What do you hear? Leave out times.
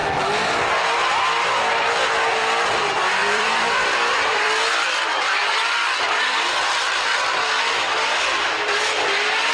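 Holden VE Commodore engine held at high revs in a burnout, the note rising and falling with the throttle, over the steady screech of spinning tyres.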